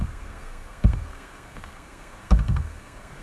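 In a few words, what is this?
keyboard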